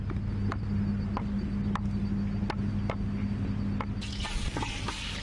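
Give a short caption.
Fish sizzling in hot frying oil.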